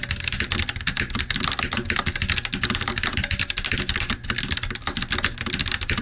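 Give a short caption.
Typing on a Razer BlackWidow Lite tenkeyless keyboard with Razer Orange tactile, non-clicky switches: a fast patter of keystrokes bottoming out.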